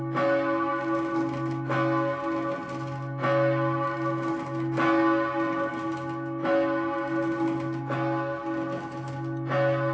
Montée Notre Dame du Château, Allauch, France - appel à loffice de 9h00
la cloche appelle les fidèles pour la messe de 9h00
the bell calls the faithful for the Mass of 9:00